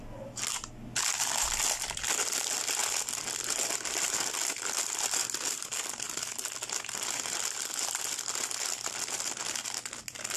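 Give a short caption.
Plastic packaging being handled.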